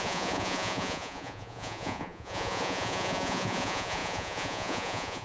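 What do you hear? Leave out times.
Crumpled brown packing paper rustling and crinkling as it is pulled out of a large cardboard box, coming in about three long swells.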